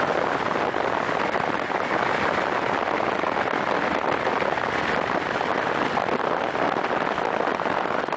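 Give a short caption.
Honda CB1300 motorcycle riding at a steady cruising speed: a constant rush of wind and road noise with the engine running beneath it.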